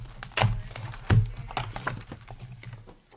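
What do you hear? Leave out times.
Sealed box of Upper Deck hockey cards being opened: its wrapping tears and crinkles.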